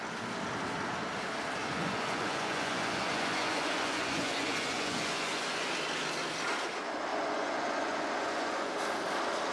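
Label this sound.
truck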